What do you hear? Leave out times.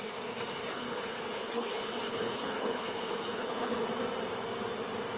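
Honeybees buzzing in a steady hum around the hive.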